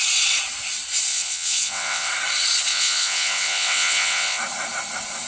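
Compressed air hissing steadily out of a disconnected push-connect air line on a Peterbilt 389's air-ride system: a lot of air coming out, because the wrong line was unplugged instead of the front airbag line.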